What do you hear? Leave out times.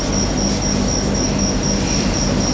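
A cricket trilling steadily in the background as a continuous high-pitched tone.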